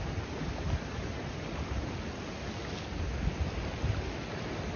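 Ocean swell surging and washing over a rock ledge, with wind buffeting the microphone as a steady low rumble.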